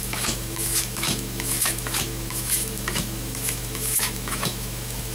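Tarot cards being dealt one at a time from the deck onto a cloth-covered table: a faint series of short card snaps and slaps, about a dozen over four seconds, with a steady low hum underneath.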